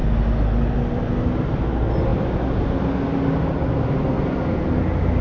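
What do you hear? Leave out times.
A motor vehicle's engine running, a steady low rumble with a faint hum.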